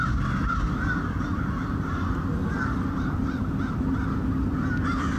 Summit Street, Trinity College - Main Quad: Crows
Recording of crows, they come out to the main quad routinely around 4pm.
10 January 2022, 04:30